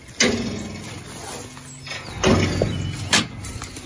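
Metal-framed farm gate handled by hand: a few clanks and rattles of the frame and latch, the sharpest about three seconds in.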